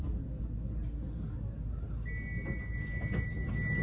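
Tram door warning beeper: a steady high beep sounding a little over halfway in and still going at the end, over the low rumble of the tram interior.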